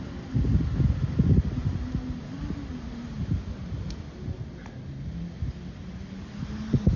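Wind buffeting the microphone in uneven gusts, with a low wavering hum and a few faint clicks.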